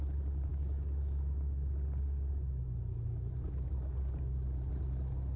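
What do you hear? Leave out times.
Motorcycle running steadily on the move, a loud low rumble with a steady engine drone.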